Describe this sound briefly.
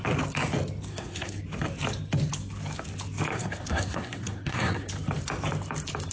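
Stone pestle (ulekan) grinding and pounding chili sambal in a stone mortar (cobek): irregular scraping with sharp stone-on-stone clacks, some louder than others.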